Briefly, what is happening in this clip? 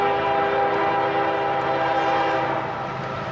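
CSX freight locomotive's multi-chime horn blowing a series of long blasts.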